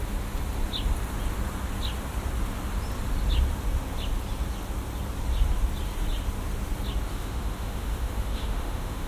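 A small bird calling with short, high, falling chirps about once a second, over a steady low rumble.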